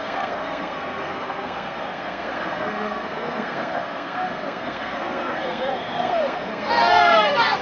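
Stadium crowd murmur with scattered distant voices. About six and a half seconds in, cheerleaders start shouting loud chants, some through megaphones.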